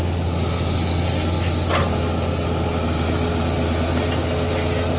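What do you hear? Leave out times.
Hitachi hydraulic excavator's diesel engine running steadily.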